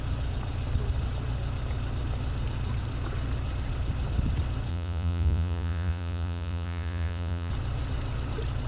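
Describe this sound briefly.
Steady low rumble of city traffic, with faint voices in the distance.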